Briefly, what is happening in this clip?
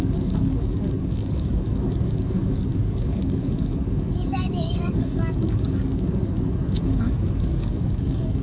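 Steady low road and engine rumble inside a moving car's cabin.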